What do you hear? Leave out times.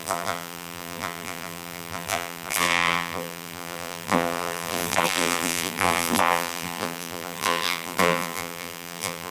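Metal clicks and clinks of a wire-mesh live-catch mouse trap being handled and set, its spring-loaded door and wire lever moved by hand.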